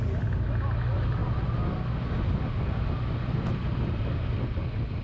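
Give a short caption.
Can-Am side-by-side UTV's engine running as it drives off, a steady low rumble.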